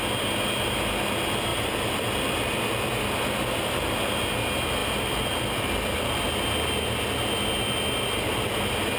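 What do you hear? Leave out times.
Folland Gnat's Bristol Siddeley Orpheus turbojet heard from inside the cockpit in flight: a loud, steady rush with a high whine that drifts slowly up and down in pitch.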